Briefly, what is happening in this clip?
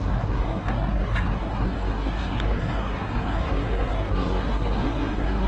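Steady rumble of trains in a railway station, with a few brief sharp clicks.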